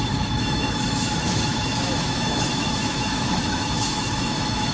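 Tissue paper converting line running: steady mechanical noise from the chain-driven log accumulator and conveyors, with several constant high whining tones and a faint hiss now and then.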